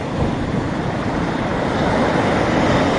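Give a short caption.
Small sea waves washing onto a sandy beach: a quieter hiss of backwash draining over the sand.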